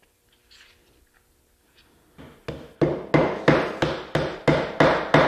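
A mallet tapping quarter-inch wooden dowels into holes drilled through a glued stack of form pieces, so the pieces stay aligned while the glue sets. After a quiet first half come quick, even taps, about three a second.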